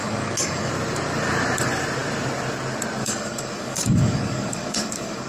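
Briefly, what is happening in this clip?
Scissors snipping and handling stranded copper wire for a starter-motor brush lead: a dozen or so irregular sharp clicks and snips.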